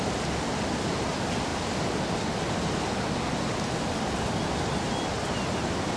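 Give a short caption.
Steady noise of river water flowing over a shallow stony bed.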